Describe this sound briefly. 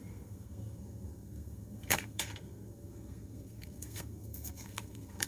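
Clay slime being stretched, folded and pressed by hand: scattered sharp pops and clicks as it pulls and squashes.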